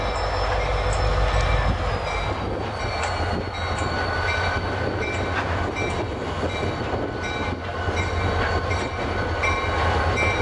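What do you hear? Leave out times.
A slow-moving train of a CSX diesel locomotive and a caboose passing close by: a steady low engine rumble with wheels clacking over the rail. Thin high squeals rise and fall slowly through it.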